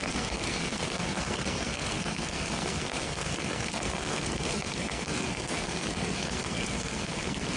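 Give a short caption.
Steady rain falling, an even hiss with scattered louder single drops ticking throughout.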